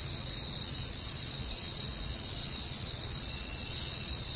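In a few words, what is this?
insects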